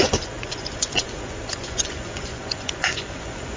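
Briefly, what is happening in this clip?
Small metal tools and a clamp handled on a countertop during knife handle assembly: scattered clicks and clinks.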